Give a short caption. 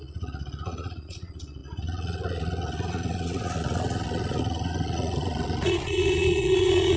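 Motorcycle engine running at riding speed.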